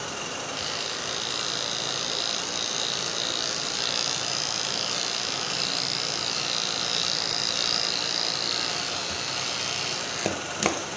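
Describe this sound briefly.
Electric pet hair clippers buzzing steadily as they cut through a cat's fur.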